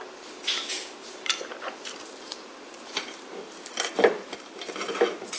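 Fork and knife clinking and scraping on a ceramic plate while cutting into an open sandwich on whole-wheat bread, as a run of short clicks and scrapes that grows louder and busier in the second half.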